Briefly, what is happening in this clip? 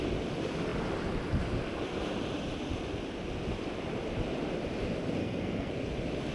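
Sea surf breaking and washing over rocks, with wind buffeting the microphone.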